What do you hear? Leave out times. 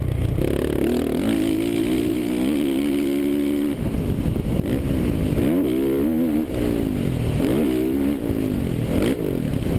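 Dirt bike engine heard from the rider's helmet camera, revving up and falling back again and again as the throttle is worked over jumps and through turns, with brief lulls off the throttle.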